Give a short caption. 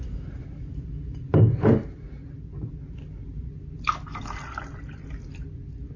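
Gin and juice being mixed in a glass.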